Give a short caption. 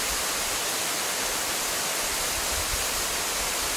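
Waterfall pouring into a rock pool.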